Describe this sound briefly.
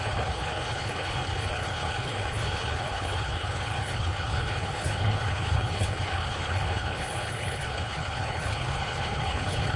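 Electric drill running steadily, its bit boring into an aluminium engine case to drill out a broken bolt.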